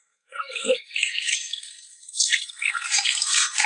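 Water splashing and squelching in a stainless steel basin as gloved hands scrub and knead pieces of beef tripe. It starts about half a second in and becomes a busy run of short splashes in the second half.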